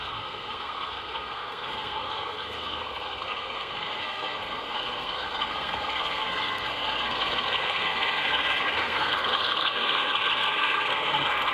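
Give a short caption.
0 gauge model diesel freight train (a Class 47 on Speedlink wagons) running past on garden-railway track, its motor, gears and wheels whirring.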